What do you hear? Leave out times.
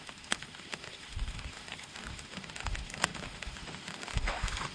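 Water lapping and trickling around a plastic kayak, with a few sharp clicks and taps scattered through.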